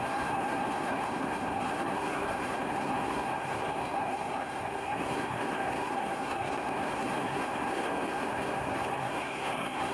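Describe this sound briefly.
Boring mill spindle driving a helical-tooth milling cutter through a steady cut across a milling vise body: a constant machine drone with a steady whine held over it.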